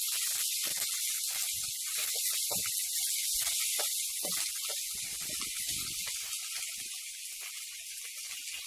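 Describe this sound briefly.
Ginger-garlic paste sizzling as it fries in hot oil in a stainless steel kadai.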